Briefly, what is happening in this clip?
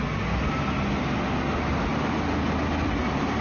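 Wheel loader's diesel engine running steadily as the machine drives, growing a little louder as it nears.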